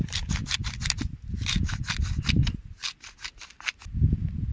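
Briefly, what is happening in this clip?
Hand-twisted wooden spice mills grinding.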